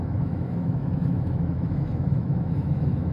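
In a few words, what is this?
car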